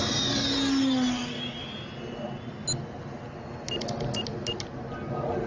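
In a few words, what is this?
ducted fan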